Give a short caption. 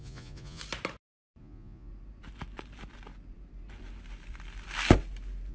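Slime being pressed and pulled apart by hand, giving crinkling, tearing crackles.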